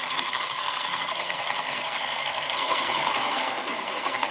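Battery-powered toy stand mixer running, a steady rapid rattling whir as its beater spins candy rolls around the plastic bowl.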